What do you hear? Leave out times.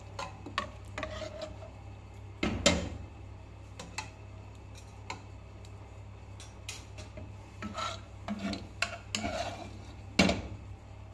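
Metal ladle scraping and clinking against a pot as chicken curry is scooped out and spooned over rice, with scattered sharper knocks.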